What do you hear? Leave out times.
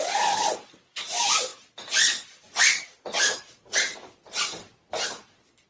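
Velvet curtain panel being pushed along a curtain rod through its rod pocket.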